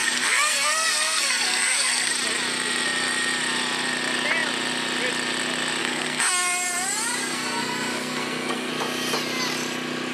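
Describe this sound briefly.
A radio-controlled car's motor revved in quick rising-and-falling throttle blips over a steady hum.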